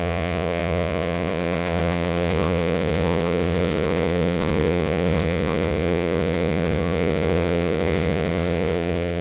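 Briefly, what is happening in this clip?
Compact tractor engine running steadily as it pulls a loaded trailer over rough ground.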